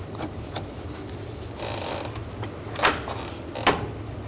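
Two sharp clicks just under a second apart, over faint handling noise and a low steady hum: a radiator coolant hose's quick-connect fitting being pushed on and snapping into place.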